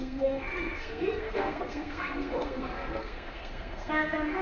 Guanqian Rd., Taipei City - soundwalk
from National Taiwan Museum to Taipei Station, Binaural recordings, Zoom H6+ Soundman OKM II